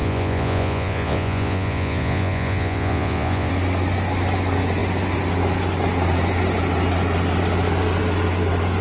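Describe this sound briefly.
Diesel engine of heavy earthmoving machinery running, a steady low drone with small shifts in pitch.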